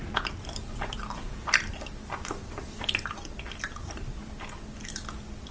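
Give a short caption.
Close-miked chewing and biting of a macaron.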